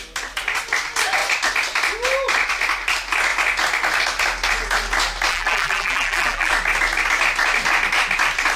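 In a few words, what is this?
applause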